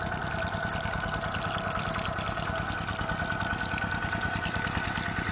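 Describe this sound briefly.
A small engine running steadily, with a fast even low pulsing and a steady hum, over shallow water rushing across a grassy bank.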